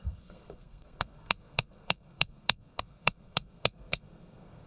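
A hammer striking a steel bar laid on a rock. About a dozen evenly spaced, ringing metallic blows come at roughly three a second, then pause briefly before another blow near the end.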